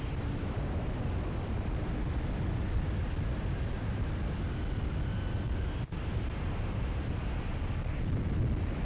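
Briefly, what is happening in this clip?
Honda VFR750F V4 motorcycle at speed, heard through the onboard camera's built-in microphone with heavy wind noise over the engine.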